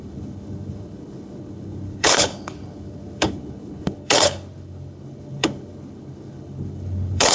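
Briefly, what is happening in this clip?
VFC Colt M16A2 gas blowback airsoft rifle firing single shots, each a sharp crack with the kick of the bolt cycling.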